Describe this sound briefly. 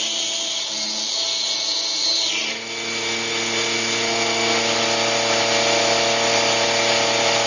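Metal lathe running with a motor-driven tool-post grinder grinding a countersink into hard steel stock.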